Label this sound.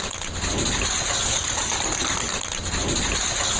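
clicking loop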